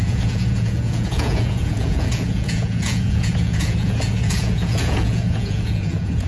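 Blue Bird Vision school bus under way, heard from inside the passenger cabin: a steady low engine drone, with short knocks and rattles from the body now and then.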